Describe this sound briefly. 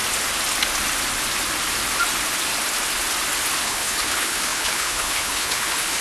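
Floodwater rushing through a deep roadside ditch and over the road: a steady, even hiss of fast-moving water.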